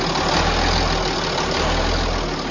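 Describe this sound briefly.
Scania-Vabis L56 truck's diesel engine running cold soon after a cold start, heard from its exhaust.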